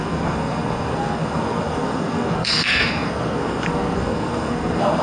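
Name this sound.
clicker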